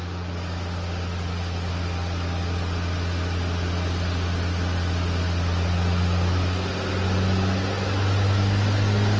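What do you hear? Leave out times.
Turbocharged 8-valve engine of a VW MK3 Golf GTI running at a steady speed whose pitch steps up a few times.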